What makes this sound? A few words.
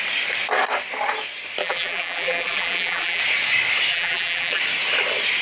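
drawing tools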